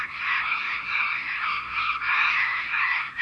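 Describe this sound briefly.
A flock of birds calling without pause, many short overlapping calls.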